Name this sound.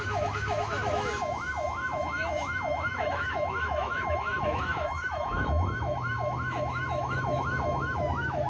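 siren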